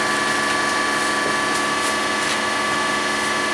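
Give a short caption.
Steady machine hum made of several fixed tones.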